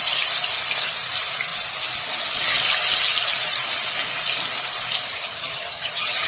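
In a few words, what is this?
frying fish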